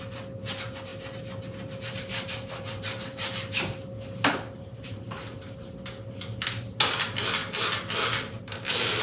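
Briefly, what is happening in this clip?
Paintbrush bristles scrubbing paint onto a large canvas in quick back-and-forth strokes.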